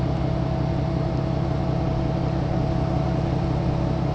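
A vehicle engine idling steadily, a low even hum that stops abruptly at the end.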